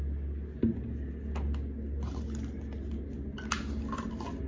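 Hands stretching rubber bands around a plastic plate: soft handling noise with a few sharp clicks and snaps of rubber on plastic, over a low steady hum.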